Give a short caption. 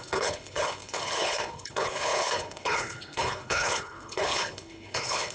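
Mustard seeds, urad dal and a dried red chilli sizzling in hot oil in a kadai, with many small irregular crackles, while a steel spoon stirs and scrapes against the pan.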